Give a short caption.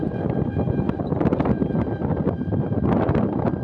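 Running noise of a road vehicle heard from on board, rattling and jolting continuously as it drives over a rough road.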